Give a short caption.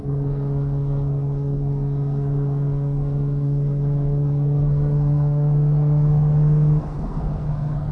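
Nissan Skyline R33 GT-R's RB26 twin-turbo straight-six on the move through a Tomei titanium exhaust.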